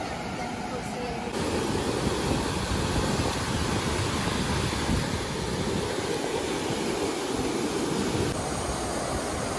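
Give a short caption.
A helicopter passes overhead.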